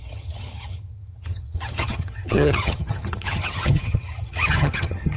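Fishing reel and tackle handling noise as a bass is hooked on a topwater lure: rapid clicking and rattling sets in about two seconds in. Two heavy knocks against the chest-mounted camera follow.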